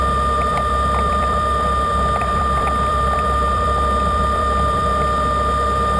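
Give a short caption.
Diver propulsion vehicle (underwater scooter) motor running steadily underwater.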